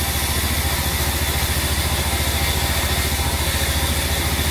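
Large sawmill band saw running as a teak plank is fed through it: a loud, steady mechanical drone with a fast, even low pulsing.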